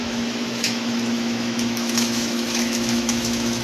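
A steady low hum over an even hiss, with a few faint taps and scrapes of a spoon as refried beans are spread onto a telera roll on a griddle.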